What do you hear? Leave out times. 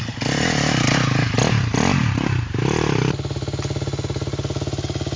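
Off-road trail motorcycle engines running throughout.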